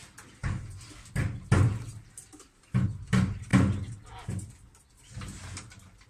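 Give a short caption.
Quail calling in their pen.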